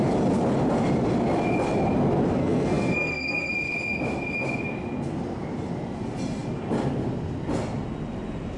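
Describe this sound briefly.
Bakerloo line 1972 Stock tube train running into the platform from the tunnel: a loud rumble of wheels on rail that eases as it slows.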